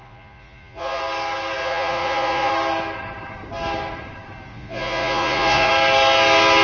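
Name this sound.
freight train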